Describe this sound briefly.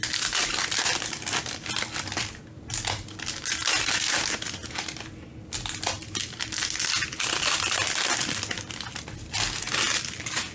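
Wrappers of Panini Prizm trading-card packs being torn open and crinkled, with the stack of cards handled between packs. The crinkling comes in irregular bursts.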